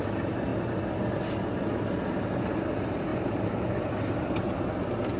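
Steady car interior noise while driving: an even low engine and tyre rumble heard from inside the cabin.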